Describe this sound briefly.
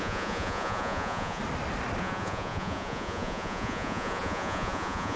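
City street ambience.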